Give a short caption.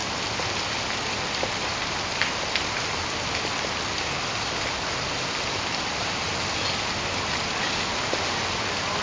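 Steady outdoor city background noise: an even hiss with a low hum that comes and goes, and a few faint ticks.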